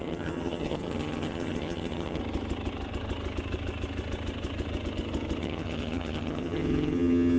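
KTM 300 XC-W two-stroke single-cylinder engine running at low revs under load on a steep rocky climb. About six and a half seconds in it is revved harder, the pitch rising and falling, before easing off near the end.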